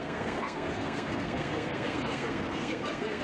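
An R160A subway car heard from inside while running between stations: the steady noise of wheels on rail and the car's running gear fills the cabin.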